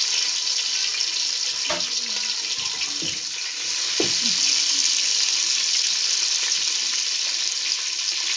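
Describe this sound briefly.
Onions and tomatoes sizzling in hot oil in a pot.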